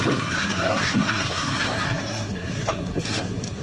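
Steady wind and water noise around a small boat, with a few faint clicks from a spinning reel being cranked in against a hooked fish.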